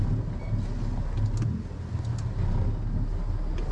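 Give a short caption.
A boat engine running at low speed, a steady low rumble, with a few light clicks and knocks on board.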